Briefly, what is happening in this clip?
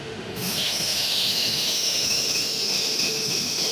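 Fiber laser marking machine engraving lettering into a metal thermos bottle.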